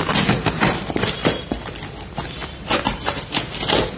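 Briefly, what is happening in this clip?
Cardboard shipping box being opened by hand: packing tape cut and torn away, flaps scraping and paper packing crinkling, in irregular bursts of rustles, scrapes and sharp clicks.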